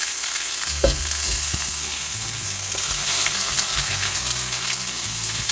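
Japanese sea bass fillets sizzling steadily in butter and oil in a stainless steel frying pan. A spatula knocks and scrapes a few times against the pan as the fillets are turned over.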